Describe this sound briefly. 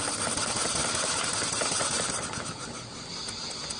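Stuart Victoria single-cylinder horizontal model steam engine running fast on steam, a loud hiss with a rapid beat.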